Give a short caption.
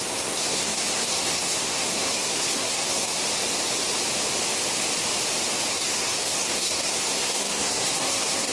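Waterfall on Spruce Brook pouring over a rock ledge into a pool, a steady rushing hiss; the brook is running high after heavy rain.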